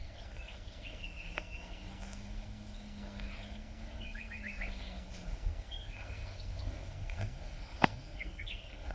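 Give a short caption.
Small birds calling now and then in woodland: short chirps, a brief trill, and a quick run of chirps, over low outdoor background noise.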